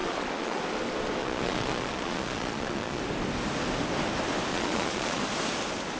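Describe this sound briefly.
Rough sea surf and breaking waves with heavy wind noise on the microphone; a passing boat's engine hums faintly underneath now and then.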